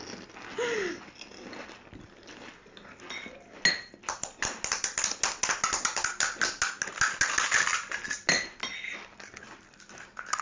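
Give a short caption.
Metal spoons clinking and scraping against bowls and plates as fuchka shells are filled: scattered sharp clinks.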